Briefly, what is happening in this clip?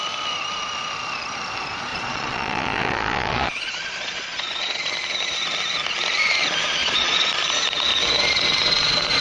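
RC crawler truck on track units, its electric motor and gearbox whining as it drives through snow.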